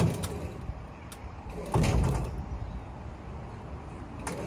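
Metal knocks and clunks from a bent steel tail-light bracket as a cable pulls it straight. There is one knock just after the start, a loud clunk about two seconds in, and a fainter one near the end, over a low vehicle rumble.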